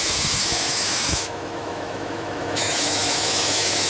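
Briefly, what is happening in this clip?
Disc sander running with a wooden panel pressed against the spinning sanding disc again and again.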